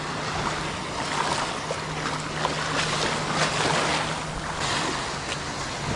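Small waves lapping and water sloshing in shallow surf, with wind on the microphone and a steady low hum underneath.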